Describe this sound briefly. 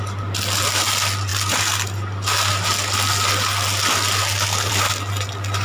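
Clothes being handled and rustled close to the microphone, in three stretches of rustling with a couple of sharp clicks.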